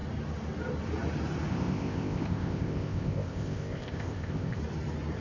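Steady low drone of a running engine, with a rushing hiss over it.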